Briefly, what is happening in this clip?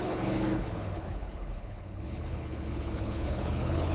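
The 390 V8 of a 1971 Ford F-250, heard from inside the cab, accelerating through the gears of its four-speed manual.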